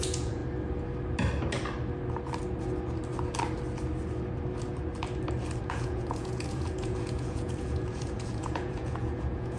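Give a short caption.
Blue painter's tape and a paper envelope being handled: tape peeling and sticking and paper rustling in scattered short strokes, a few louder tears, over a faint steady hum.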